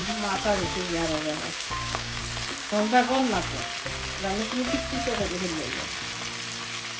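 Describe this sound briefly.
Fish frying in butter on a hot tawa griddle: a steady sizzle.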